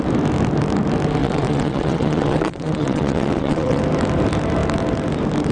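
Sport motorcycle's engine running at highway speed under heavy wind rush on the bike-mounted microphone, with a brief dip in level about two and a half seconds in.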